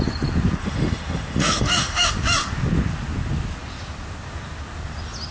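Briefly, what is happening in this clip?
American crow cawing in two runs of four evenly spaced caws.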